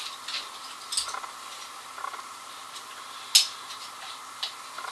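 Scattered sharp clicks of a handgun and its holster being handled during dry-fire practice, with the loudest click about three and a half seconds in. A faint steady whine runs underneath.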